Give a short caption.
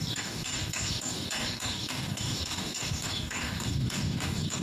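Stick (arc) welding: the electrode's arc crackles and sputters steadily as it is run along a seam in heavy steel plate.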